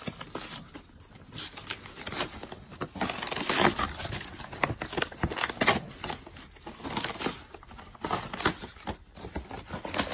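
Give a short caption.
A dog biting and tearing at a cardboard box and its white polystyrene foam lining: irregular crunching, crackling and ripping.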